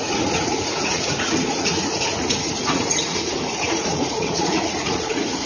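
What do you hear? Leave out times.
Jujube (red date) paste machine running.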